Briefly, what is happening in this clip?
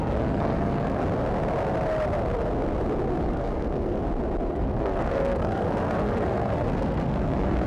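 Loud, steady wind buffeting the microphone of a camera carried in flight on a paraglider. A few short wavering whistles rise above it.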